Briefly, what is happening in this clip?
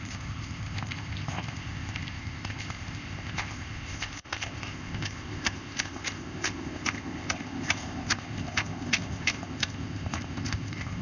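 A pig chewing and crunching hand-fed food, including a carrot.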